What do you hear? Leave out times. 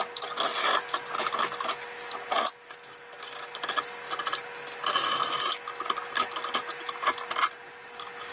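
Pine blocks and a plywood pallet deck being handled on a workbench: wood knocking and scraping as pieces are set down and slid into place, with a few sharp knocks and a faint steady hum underneath.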